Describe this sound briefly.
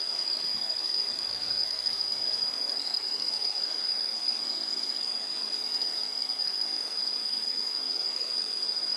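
Passenger train running away around a curve.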